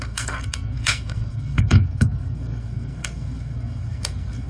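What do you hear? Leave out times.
Irregular clicks, taps and a few soft thumps of a smartphone being handled on a silicone repair mat as rubber bands are stretched around it to clamp the newly fitted screen, over a steady low hum.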